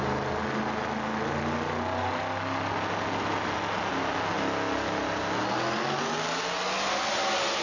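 Drag-racing car's engine at full throttle down the strip, starting abruptly and held loud, its pitch wavering and then climbing in the second half.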